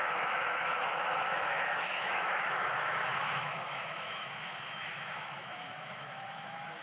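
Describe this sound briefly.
ADAC EC135 rescue helicopter running on the ground.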